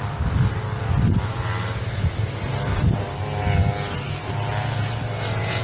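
A petrol strimmer engine drones steadily, its pitch wavering slightly. Gusty wind buffets the microphone with a low rumble.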